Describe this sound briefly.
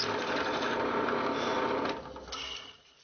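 A powered twist drill boring out the steam hole in a cast iron engine cylinder casting, enlarging it with a bigger bit.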